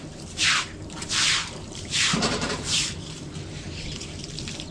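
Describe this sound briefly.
A small electric motor running.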